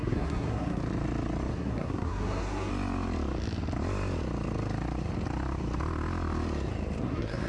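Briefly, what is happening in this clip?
Yamaha YFZ450R sport ATV's single-cylinder four-stroke engine, racing over rough off-road terrain and heard close from an on-board camera. The engine revs up and down over and over as the throttle opens and closes.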